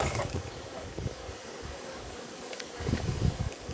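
Honeybees buzzing faintly and steadily around an open hive. Two sharp clicks, one just after the start and one near three seconds in, come from the wooden hive frames being handled.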